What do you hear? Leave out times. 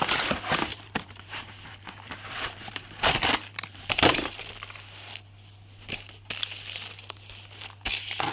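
Cardboard packaging and clear plastic wrap being handled and pulled open: irregular crinkling, rustling and tearing, with a few louder knocks. A steady low hum runs underneath.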